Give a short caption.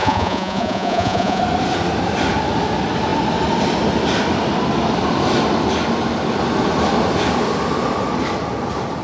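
São Paulo Metro Line 3 train pulling out along the platform.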